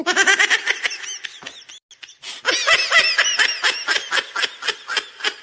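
People laughing hard in rapid, pulsing bursts, with a short break about two seconds in.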